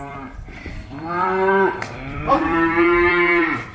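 Calves mooing: a short, fainter call, then two long, loud bawls of about one and one and a half seconds.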